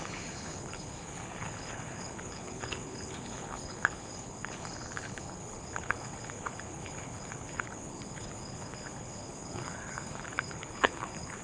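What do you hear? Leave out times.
Steady high-pitched chorus of summer insects, one strand of it pulsing rapidly.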